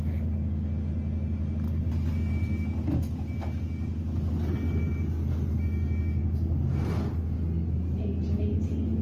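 London bus built by Alexander Dennis, heard from inside, its engine running with a steady low drone. A few short high beeps sound in the middle, and a sharp knock comes about three seconds in.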